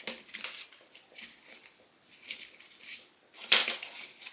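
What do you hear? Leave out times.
Rustling and crinkling of packaging with scattered small clicks and knocks, irregular and in short bursts, as the contents of a microphone kit's carry case are handled and taken out.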